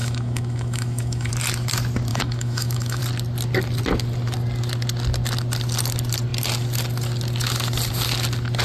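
Clear plastic toy bag being crinkled and torn open by hand, with a few sharp snaps of the plastic, the loudest about three and a half seconds in. A steady low hum runs underneath.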